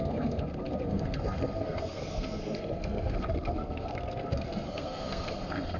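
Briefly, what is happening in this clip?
Underwater noise picked up by a submerged action camera: a steady, muffled low rumble and gurgle of water and divers' exhaled scuba bubbles, with scattered faint clicks.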